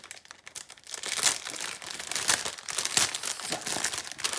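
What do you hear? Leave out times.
Clear plastic bags crinkling as a bundle of small zip-lock bags of diamond-painting drills is handled and pushed into a larger plastic bag.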